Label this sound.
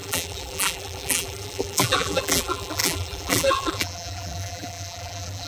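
knocking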